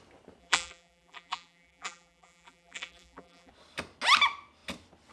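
Light taps and clicks of a thin pine strip being handled and set against the fence of a saw angle guide on a wooden bench. About four and a half seconds in there is a brief, louder scrape.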